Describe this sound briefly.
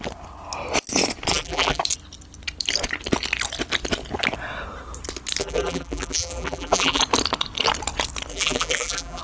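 Close-miked eating: chewing and biting on braised spicy chicken and glass noodles, a dense, irregular run of small mouth clicks and smacks.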